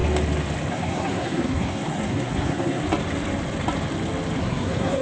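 Steady sizzle from a wok of gizzard simmering in soy sauce as sliced carrots, capsicum, green beans and celery are tipped in from a plate, with a few faint light taps as they drop.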